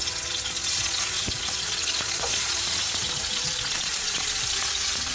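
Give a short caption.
Tengra fish (small catfish) sizzling in hot oil in a non-stick frying pan as they are laid in to be lightly fried: a steady, dense frying hiss with many small spattering pops.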